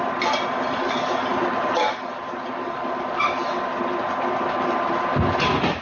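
A metal spoon clinking against a stainless steel saucepan a few times as cooked asparagus pieces are scooped out, with the loudest knocks about five and a half seconds in, over a steady low hum.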